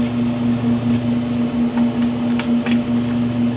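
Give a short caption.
Cooked chicken breast being pulled apart by hand, heard as faint soft handling sounds and scattered light ticks.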